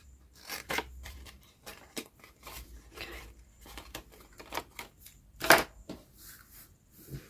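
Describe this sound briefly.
Scissors making short snips into scored cardstock, cutting small wedges and tabs, with light paper handling between cuts.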